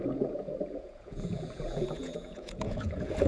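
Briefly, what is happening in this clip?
A scuba diver breathing through a regulator underwater.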